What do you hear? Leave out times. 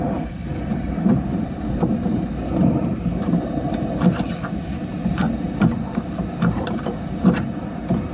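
Handheld gas torch flame burning steadily against rusted, seized tailgate latch linkage to heat the pins free, with many sharp ticks and crackles scattered throughout.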